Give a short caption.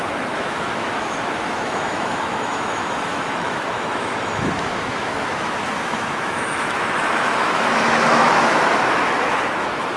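Road traffic at a busy junction.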